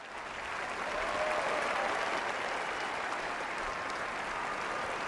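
Large audience applauding: dense, steady clapping that starts suddenly about a third of half a second in and swells briefly before holding level.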